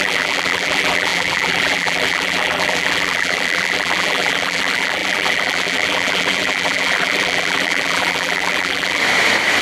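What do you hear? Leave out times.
Heavy rain falling steadily onto a flooded road, a dense, even hiss of drops splashing into standing and running water.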